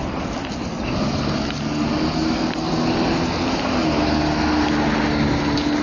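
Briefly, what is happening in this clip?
City street traffic.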